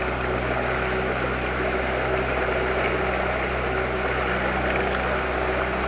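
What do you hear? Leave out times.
Outboard motor of an inflatable boat running at a steady speed, a constant hum with water rushing along the hull.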